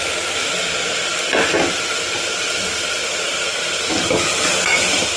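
Chopped tomatoes and onions sizzling in hot oil in an aluminium pressure cooker as they fry down soft, with a steady hiss. A steel spoon knocks and scrapes against the pot a couple of times about one and a half seconds in and several more times in the second half as the mix is stirred.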